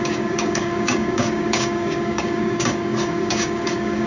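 Metal slotted spatula knocking and scraping against a frying pan while stirring thick, simmering chili paste, sharp clicks about two or three a second. A steady hum runs underneath.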